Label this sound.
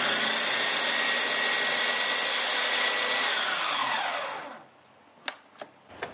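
food chopper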